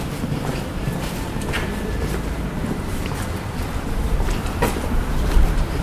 Poschiavo, gehen durch den Ort
gehen durch den Ort von Poschiavo, die steinigen Häuser hallen, der italienische Flair des Graubündens tritt durch